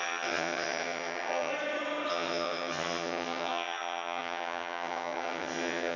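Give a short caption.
Futsal ball being kicked and bouncing on a hard indoor court floor now and then, under continuous shouts and calls from players and spectators that echo around the sports hall.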